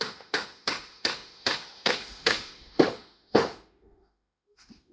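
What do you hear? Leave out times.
Hammer nailing metal fascia trim.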